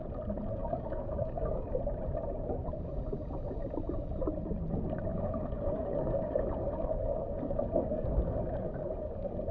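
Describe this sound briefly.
Underwater ambience: a steady, muffled rumble of water with a few deeper low thumps.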